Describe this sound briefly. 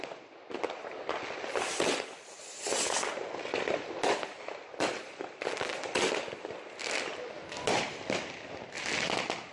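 Fireworks going off.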